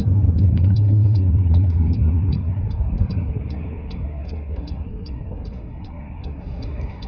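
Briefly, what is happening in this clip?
Car cabin sound of a car pulling away and accelerating.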